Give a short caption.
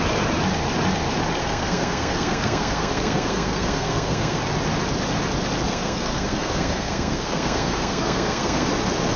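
Torrential thunderstorm rain pouring down in a steady, loud hiss.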